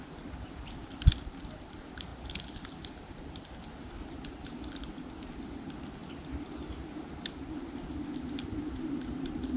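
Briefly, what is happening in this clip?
Winter storm outdoors.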